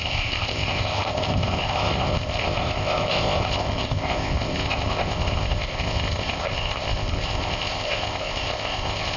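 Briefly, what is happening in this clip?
Steady wind rush and ride rumble of a cyclocross bike crossing a grass course, picked up by a handlebar-mounted GoPro Hero.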